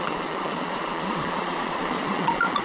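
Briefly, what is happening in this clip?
Steady rush of flowing river water.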